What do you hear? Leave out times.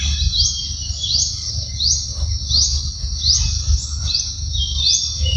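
Forest ambience.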